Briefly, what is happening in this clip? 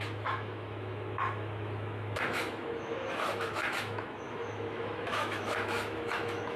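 Kitchen knife slicing a peeled banana stem into rounds on a wooden cutting board.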